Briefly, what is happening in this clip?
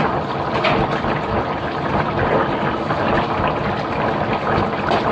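Paella broth with the rice in it boiling in a wide paella pan, a steady bubbling.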